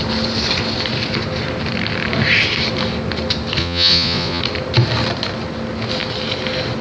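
A sheet of printed paper being folded and creased by hand on a hard table: soft rustling and sliding with scattered small crinkles and taps. The sharpest tap comes about three and a half seconds in.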